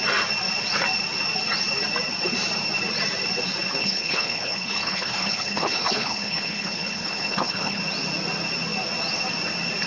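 Steady high-pitched insect drone, with many faint short rising chirps and a few soft clicks and rustles.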